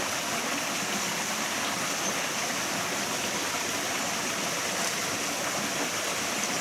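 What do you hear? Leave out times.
Mountain stream running over rocks: a steady wash of flowing water.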